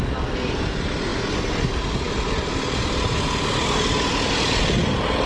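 Steady outdoor background noise: a low rumble with hiss, with faint voices in it.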